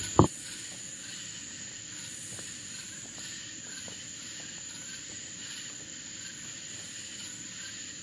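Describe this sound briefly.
Night insect chorus: crickets trilling steadily on one high pitch.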